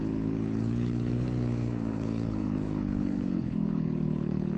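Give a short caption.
Snow bike engine (a dirt bike fitted with a snow-track conversion) running hard under load, its pitch rising and falling over and over as the throttle is worked.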